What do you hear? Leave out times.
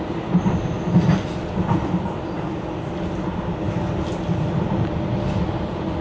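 Docklands Light Railway train running on its track, heard from inside the car: a steady hum with frequent irregular clicks and knocks of the wheels over the rails and points, and two brief high squeaks.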